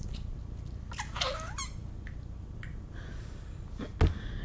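Slime being squeezed and handled, with small sticky clicks and a short rising squeak about one and a half seconds in. A single sharp thump near the end is the loudest sound.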